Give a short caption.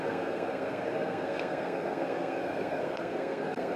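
Steady machine-like background hum and hiss.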